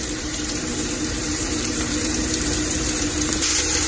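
Breaded flounder and pompano fillets sizzling in butter in a frying pan: a steady hiss that grows a little brighter and louder near the end.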